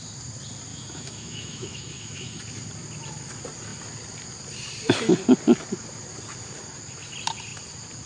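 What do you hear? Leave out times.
Steady, high-pitched drone of forest insects, several constant tones, under a quiet background.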